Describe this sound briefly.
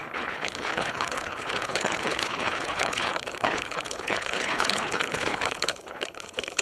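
Mountain bike riding a rough gravel and dirt trail, heard from a camera mounted on the bike: tyres crunching on gravel and wind on the microphone, with frequent rattles and knocks as the bike runs over bumps.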